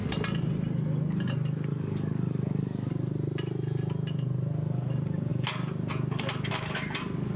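Metal clinks, knocks and scrapes from an iron house gate being shut and latched by hand, a cluster of them coming in the last couple of seconds, over a steady low rumble.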